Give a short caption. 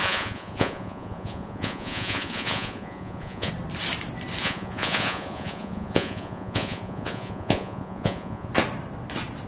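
Sheepskin boots stomping and shuffling on loose glossy magazines: irregular crunches and crackles of paper underfoot, with scuffing rubs between the steps.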